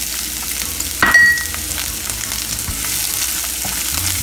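Diced shallots sizzling as they fry in hot oil and rendered pork fat in a pan, with light crackling and a spatula stirring. A single sharp, ringing clink about a second in.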